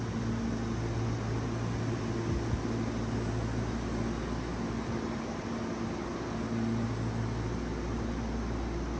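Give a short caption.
Steady drone of a Hankyu electric train with its air conditioning running: a continuous hum, with a low tone that fades in and out several times.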